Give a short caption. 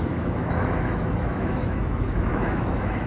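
Eurocopter EC135 twin-turbine police helicopter flying high overhead: a distant, steady rotor and engine drone over the noise of the city.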